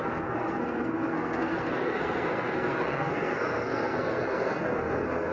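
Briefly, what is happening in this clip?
Sherp ATV's diesel engine running steadily as the vehicle drives through a mud bog.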